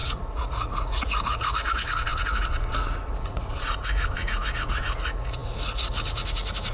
Sound effects > Objects / House appliances
HMNMisc-Blue Snowball Microphone Manual Toothbrush, Brushing Teeth Nicholas Judy TDC
A manual toothbrush brushing someone's teeth.